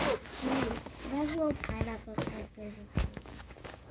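Silicone pop-it fidget toy being handled and slid over paper, with a short rustling scrape at the start, then one sharp click about three seconds in.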